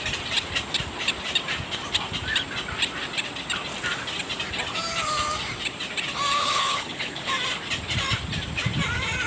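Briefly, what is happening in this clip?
Birds chattering in rapid, dense clicking calls.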